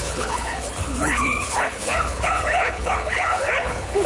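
Husky dogs whining and yipping in a run of short, high-pitched calls, starting about a second in.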